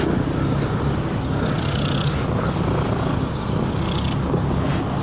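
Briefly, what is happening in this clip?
Domestic cat purring steadily as it is stroked.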